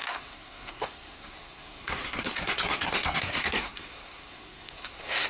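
A ballpoint pen being forced into a leather-covered stab-test target. A single click comes at the start and another about a second in, then a fast run of crackling taps for nearly two seconds as the pen is pushed through the leather, and a short scuffing sound near the end.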